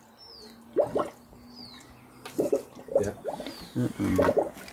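Water glugging and gurgling in uneven bursts as it is poured from a plastic watering can into a homemade Stirling engine's water reservoir. A bird repeats a short falling whistle about once a second in the background.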